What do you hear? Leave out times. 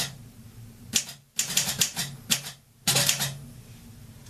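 Manual typewriter being typed on in short runs of rapid keystrokes, with pauses between the runs.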